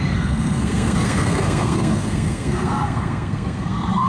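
Steel roller coaster train running along its track overhead: a steady low rumbling roar that grows a little louder about a second in.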